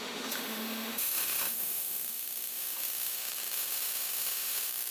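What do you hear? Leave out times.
AC TIG welding arc from an AHP AlphaTIG 200X on 1/8 in aluminium.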